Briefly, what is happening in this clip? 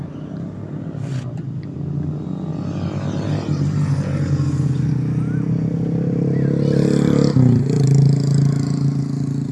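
Motor vehicles passing by.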